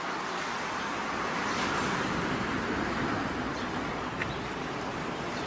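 Steady outdoor rushing noise with a low rumble underneath, growing slightly louder about two seconds in.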